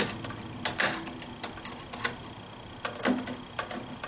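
Straight-tip screwdriver working the green ground screw on a single-pole switch as it is tightened down: a scatter of sharp metal ticks and scrapes, the loudest about a second in.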